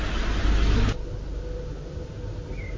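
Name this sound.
street ambience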